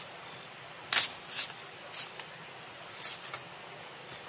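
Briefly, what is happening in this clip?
A steady high-pitched insect trill, with scattered sharp clicks and knocks.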